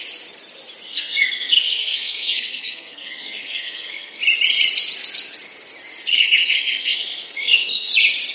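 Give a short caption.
A chorus of small songbirds chirping and trilling over one another, busy throughout with a few short lulls.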